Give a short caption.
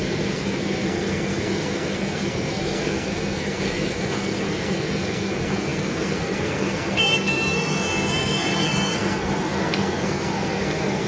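Heavy construction machinery's diesel engine running steadily, a low even drone.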